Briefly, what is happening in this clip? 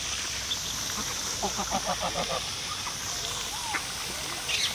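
Ducks and geese calling now and then: short scattered quacks and honks.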